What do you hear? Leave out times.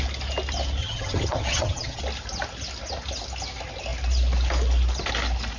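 Outdoor farmyard ambience.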